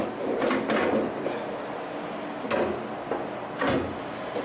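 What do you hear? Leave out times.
Sheet-metal cover of a vintage all-metal transistor amplifier being worked loose and slid off its chassis by hand.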